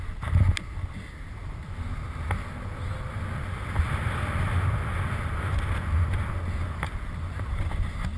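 Skis sliding through snow in a steady swish that swells around the middle, with wind rumbling on the helmet camera's microphone and a couple of sharp knocks near the start.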